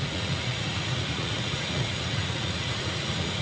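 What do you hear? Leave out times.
Loud, unchanging drone of rumbling noise with a deep low rumble and a bright hiss on top, played through a venue's sound system as part of a live noise performance.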